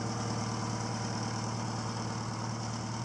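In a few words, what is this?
tractor engine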